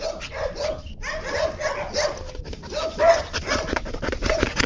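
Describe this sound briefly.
A dog barking and whimpering in short, quickly repeated calls, with some panting.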